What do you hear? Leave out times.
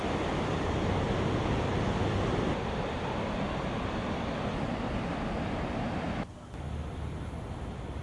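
Churning, rushing river water below a dam.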